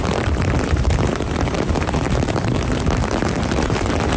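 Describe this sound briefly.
Steady rain falling on a paved alley: an even hiss thick with the small ticks of individual drops.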